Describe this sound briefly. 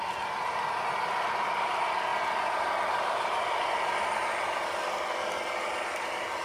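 O-gauge three-rail model passenger train running on metal track: the steady rolling clatter of wheels and cars, swelling and fading as the train passes.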